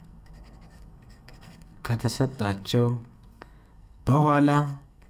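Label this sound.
writing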